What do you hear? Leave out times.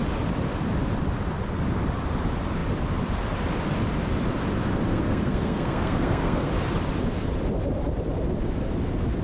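Ocean surf breaking and washing up a sandy beach, with wind buffeting the microphone.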